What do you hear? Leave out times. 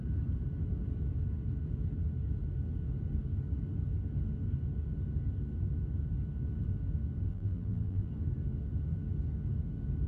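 Boeing 737-700's CFM56-7B jet engines heard inside the cabin from a seat over the wing: a steady hum while the jet moves onto the runway.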